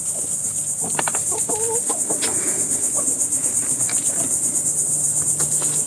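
Chickens clucking in their coop, a cluster of short wavering calls about a half to two and a half seconds in, over a steady, high, pulsing chirring of insects.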